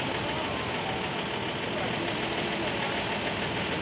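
Truck engine idling steadily, a constant low rumble with no revving.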